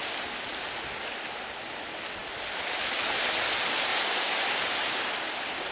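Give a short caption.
Surf and waves washing steadily.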